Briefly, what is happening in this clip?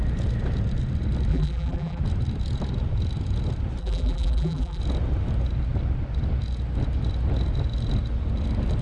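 Land Rover Freelander 2 driving along a gravel track, a steady low rumble of engine and tyres on gravel picked up by a camera on the bonnet.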